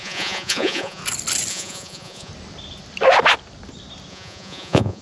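A few brief splashes and drips of water, with a single sharp knock near the end.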